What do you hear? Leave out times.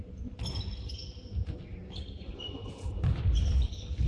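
Futsal match play in a sports hall.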